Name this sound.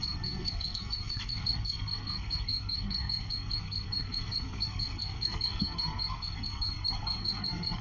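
bird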